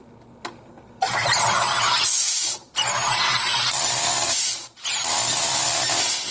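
Aarke Carbonator soda maker injecting CO2 into a bottle of water as its lever is pulled: three loud hissing bursts of gas, each one to two seconds long, starting about half a second in.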